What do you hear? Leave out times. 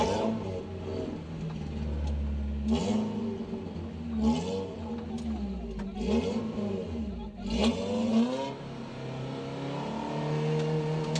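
Modified off-road 4x4's engine revving in repeated surges, rising and falling several times, as it strains to climb a steep dirt bank at a crawl.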